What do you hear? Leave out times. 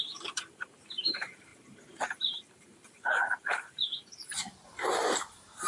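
Backpack being packed and zipped shut by hand: scattered rustling of the bag's fabric, small knocks and clicks, and short zipper rasps.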